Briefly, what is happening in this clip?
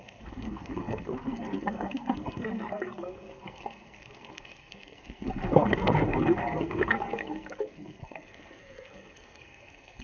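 Scuba diver's exhaled breath bubbling out of the regulator, heard underwater.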